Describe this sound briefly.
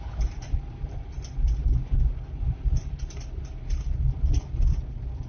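Old Suzuki Carry 1.0 pickup driving, heard from inside the cab: a low, uneven engine and road rumble with a few heavier bumps, and frequent light clicks and rattles from the cab.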